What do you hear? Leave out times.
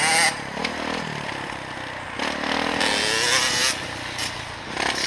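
Dirt bike engine heard close up from the bike, its revs rising and falling over and over as it accelerates and backs off around the track.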